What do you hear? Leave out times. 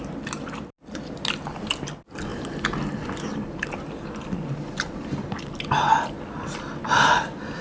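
Close-miked, quiet chewing and biting of spicy noodles, with many small wet mouth clicks and smacks.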